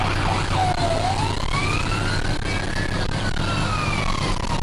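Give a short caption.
Fire truck's siren heard from inside the cab.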